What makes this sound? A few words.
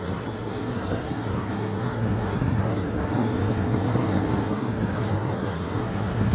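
wind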